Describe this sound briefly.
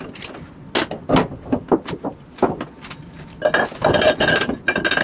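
1940 Ford closed driveshaft and torque tube being fitted together by hand: repeated metallic clinks and knocks of steel on steel.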